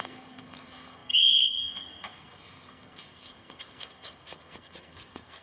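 A coach's sports whistle gives one short, shrill blast about a second in, the start signal for a sprint drill. It is followed by a quick run of light taps, about four a second.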